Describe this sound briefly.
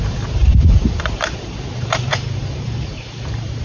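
Scattered small metallic clicks and clacks from hands working a Swiss M1911 Schmidt-Rubin rifle at the bench.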